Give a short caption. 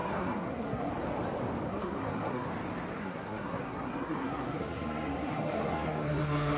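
Steady rush of road traffic passing, swelling and fading.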